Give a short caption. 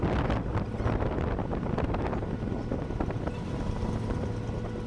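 A boat engine runs with a steady hum.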